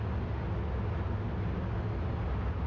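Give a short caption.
Loud, steady, deep drone of a ferry's engine-room machinery running, unchanging throughout.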